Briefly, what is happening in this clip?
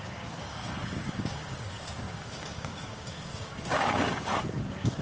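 Horse galloping on arena dirt through a barrel pattern, its hoofbeats an irregular low thudding.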